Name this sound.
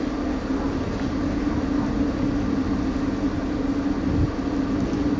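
engine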